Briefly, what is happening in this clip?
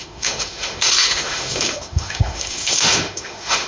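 Packaging being cut and torn off a bundle of rods by hand: short rasping rips of wrapping and tape among softer rustling and clicks.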